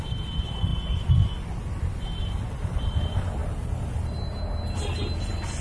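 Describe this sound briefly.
Busy road traffic heard from a moving auto rickshaw: a steady low rumble of engines, with scooters and motorcycles riding close alongside.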